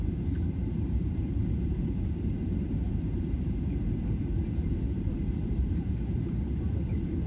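Jet airliner cabin noise inside a Sunwing Boeing 737 on final approach: a steady, loud low rumble of engines and airflow.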